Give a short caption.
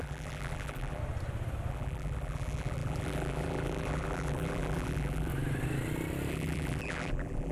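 The camera-carrying motorcycle's engine running on the move, with wind and road noise.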